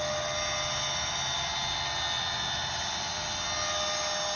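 Electric lift motor of a motorhome's ceiling drop-down bed running steadily as the bed lowers: an even mechanical hum with a steady high whine over it.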